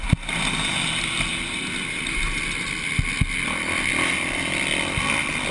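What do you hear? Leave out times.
Motocross bike engine heard from the rider's helmet camera at racing speed. The revs climb and fall back again and again as the throttle is worked. A constant rush sits over it, with occasional sharp knocks.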